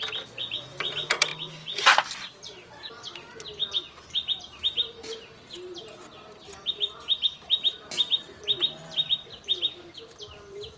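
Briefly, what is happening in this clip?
Socket ratchet wrench working bolts on a motorbike frame.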